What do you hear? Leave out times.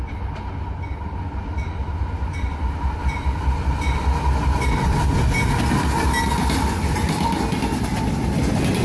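A CSX GE CW44AC diesel-electric locomotive.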